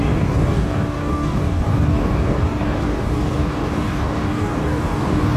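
Kawasaki Ninja 125's single-cylinder engine holding steady high revs while cruising at about 65 mph, heard on board with a constant engine tone over heavy wind rumble.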